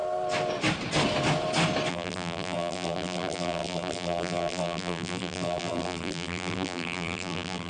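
Toy steam train chuffing with a rapid clicking rhythm of about four to five beats a second, its whistle sounding several times, the longest for about two seconds.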